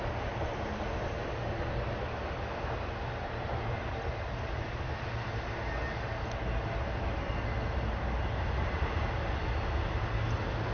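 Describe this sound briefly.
CN freight train's container cars rolling past, a steady low rumble of wheels on rail.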